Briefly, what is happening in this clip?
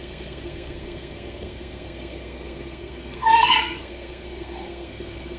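Two short, high-pitched calls over a faint steady hum.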